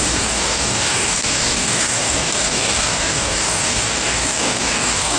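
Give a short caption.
Tropical forest ambience: a steady high-pitched drone of insects, with scattered rustles and snaps of leafy stems as Zanzibar red colobus monkeys pull at foliage to feed.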